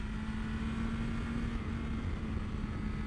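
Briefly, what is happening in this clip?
Sport bike's engine running at a steady cruising note under heavy wind rush on the microphone.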